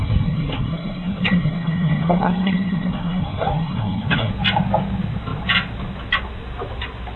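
Pickup truck engine running low as the truck drives off across a gravel driveway; the hum fades about five and a half seconds in. Scattered sharp clicks over it.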